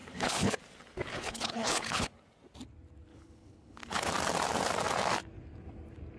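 Car tyre rolling over and crushing objects on asphalt. First come a couple of short crunches as a wrapped bar is flattened. Then a louder, dense crackling crunch lasting over a second as the tyre runs over a pile of small flat brown pieces.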